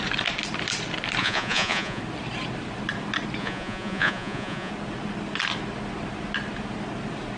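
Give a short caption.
AA battery blister pack torn open by hand.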